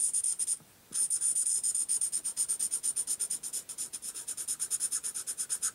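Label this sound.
marker pen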